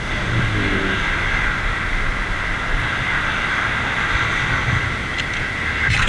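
Steady road noise of a bicycle ride along a cycle path next to a busy main road: tyre and traffic hiss. Near the end a short clatter of rattling clicks ends in one sharp, loud click.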